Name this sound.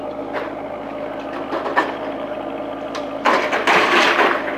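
excavator engine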